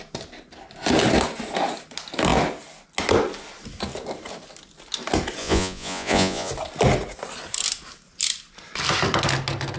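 Utility knife slitting packing tape on a cardboard box and the cardboard flaps being pulled open: a string of short, sharp rips and scrapes, with a few thuds of the box being handled.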